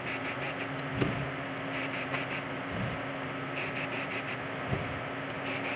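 Aerosol spray-paint can sprayed in four short bursts, each under about a second, over a steady hum. A light knock comes about one and a half seconds in.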